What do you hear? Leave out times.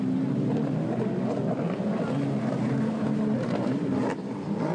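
Several racing runabout personal watercraft running flat out, their engines overlapping at slightly different pitches that rise and fall as they round the buoys.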